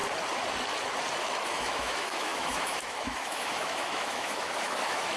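Fast-flowing river running high over rocks: a steady wash of moving water.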